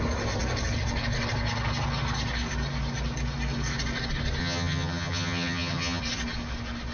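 Paint being scraped and rubbed off a metal engine bracket by hand: a steady, rapid scratching. The bracket is being cleaned to bare metal for an engine ground connection.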